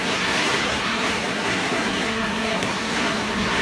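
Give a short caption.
Fully automatic horizontal hydraulic cardboard baler running.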